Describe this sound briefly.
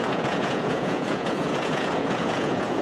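Passenger trains passing on multiple-track mainline. First an NJ Transit MultiLevel commuter train runs by with a loud, heavy rumble.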